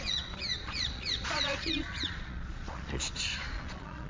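A bird calling: a rapid series of about eight high chirps, each sliding downward, about four a second, lasting about two seconds.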